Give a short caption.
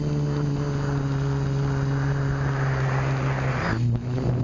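OFM Seeker 450 quadcopter's electric motors and propellers humming steadily with a thin high whine, heard from the camera mounted on the craft.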